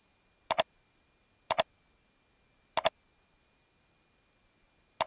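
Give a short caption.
Computer mouse button clicks, four of them at uneven intervals, each a quick double tick of press and release.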